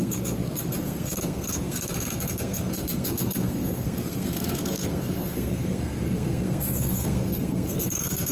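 A fingertip strumming the teeth of a black plastic tail comb, making faint runs of quick small ticks. The strumming thickens into a steady soft rasp for the last couple of seconds.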